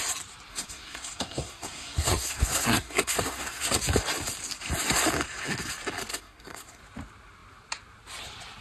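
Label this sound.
foil pack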